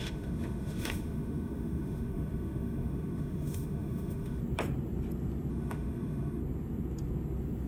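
A few sharp clicks and taps of an oscilloscope probe and alligator clips being handled and clipped onto breadboard leads, the loudest about four and a half seconds in, over a steady low room hum.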